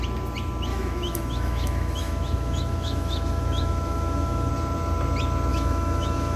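Newly hatched chicks peeping inside an egg incubator: a quick run of short, high, falling peeps, thickest in the first half, with a few more near the end. A steady hum runs underneath.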